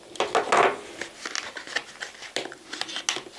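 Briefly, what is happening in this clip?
Small retail package of an NVMe SSD being slit with a folding pocket knife and torn open by hand.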